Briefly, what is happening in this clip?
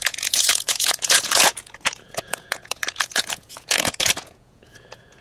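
Hockey trading cards being slid and flicked one past another in the hands.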